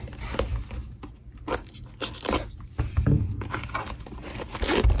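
Plastic shrink wrap on a trading card box being slit and peeled off, crinkling and tearing in short irregular crackles that come thickest near the end.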